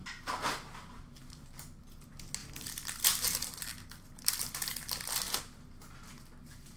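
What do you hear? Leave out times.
Upper Deck hockey card pack wrappers being torn open and crinkled in repeated rustling bursts as the cards are pulled out and handled.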